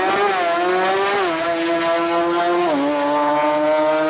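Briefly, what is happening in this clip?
Naturally aspirated Mazda 13B two-rotor rotary engine in a Mazda R100 drag car.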